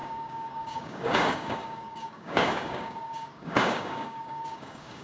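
Giant air hammer striking a red-hot iron billet: four heavy blows about a second and a quarter apart, each followed by a short steady tone.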